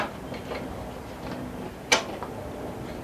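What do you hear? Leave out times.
Scattered light clicks and knocks as a Honda Rebel 250's carburetor is worked back into place by hand with a tool. A handful of sharper clacks come through.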